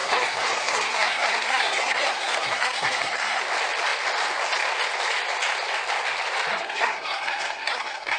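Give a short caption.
Audience applauding in a lecture hall.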